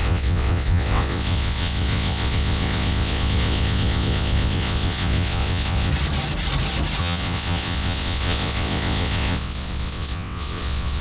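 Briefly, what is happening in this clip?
A bench grinder's buffing wheel runs steadily.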